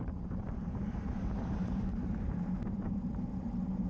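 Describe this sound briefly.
Wind rushing over a bicycle-mounted camera's microphone with the steady rumble of road-bike tyres on asphalt, while riding at speed, and a couple of sharp ticks.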